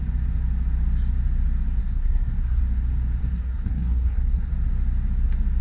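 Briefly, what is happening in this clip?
Steady low rumble of a moving vehicle.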